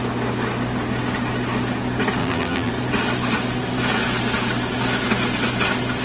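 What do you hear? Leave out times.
Oliver 1850 tractor engine running steadily under load, driving an old, worn feed grinder through its PTO shaft as it grinds ear corn into cattle feed. The noise is loud and unbroken, a constant low hum under a dense grinding hiss.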